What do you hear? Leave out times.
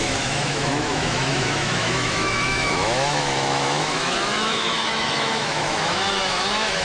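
Chainsaws running, their engine pitch rising and falling over and over as they are revved while cutting up fallen trees.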